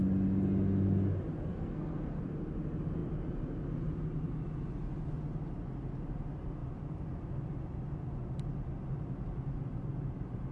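A loud, steady low hum that cuts off suddenly about a second in, then steady road and engine noise heard inside a moving car's cabin.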